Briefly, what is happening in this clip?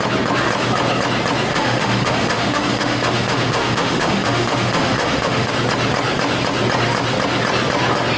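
Wire-processing machinery running.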